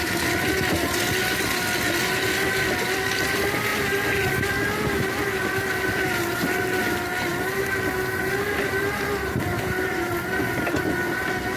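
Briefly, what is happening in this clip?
Electric drive motors of a Magic Mobility Extreme X8 power wheelchair whining steadily as it drives over rough grass.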